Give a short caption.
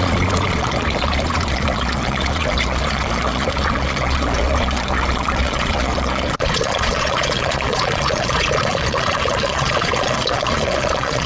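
A thin stream of water falling from a wooden spout into a stone fountain basin, trickling and splashing steadily into the pool.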